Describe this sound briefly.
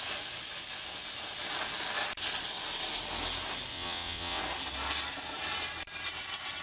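Gas brazing torch hissing steadily as it heats and brazes the steel bottom-bracket joint of a bicycle frame, with a couple of brief clicks along the way.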